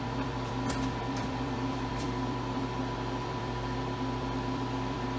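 Steady electrical hum and whine from the retrofitted Bridgeport CNC mill's servo motors and drives, powered up as it is commanded to home its axes, with a few faint ticks.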